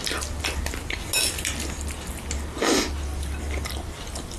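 A metal fork clinking and scraping on a plate while eating, with two sharp clinks, one at the start and one about a second in, and small ticks between. There is soft chewing and a brief rushing noise about two and a half seconds in.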